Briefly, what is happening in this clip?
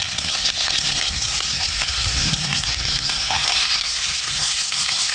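Food frying in hot oil in a pan on a camping gas stove.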